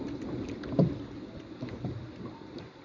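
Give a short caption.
Water lapping against a small outrigger boat.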